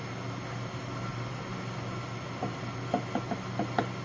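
A wooden stir stick and a plastic spoon tapping against a plastic tub as a glue mixture is stirred: a quick run of light taps, about four or five a second, starting a little past halfway. Under it a steady low hum.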